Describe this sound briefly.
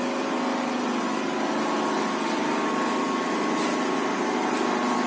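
Hydraulic power pack of a paver block press running with a steady hum.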